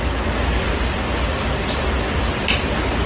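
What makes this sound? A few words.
handling noise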